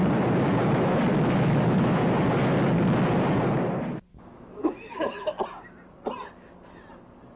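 Dynamite explosion, heard as a long, steady blast of noise that cuts off suddenly about four seconds in. Short wordless vocal sounds follow: a man coughing and groaning.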